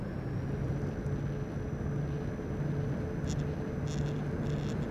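Radio-controlled model airplane in flight, heard from its onboard camera: steady airflow rush over a low motor hum. Several short high crackles come in the second half.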